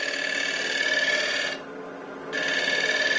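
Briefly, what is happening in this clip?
Wood lathe spinning a wooden urn while a hand-held turning tool scrapes the painted foot back to bare wood: a rasping cut with a steady high whine under it, in long passes broken by short pauses.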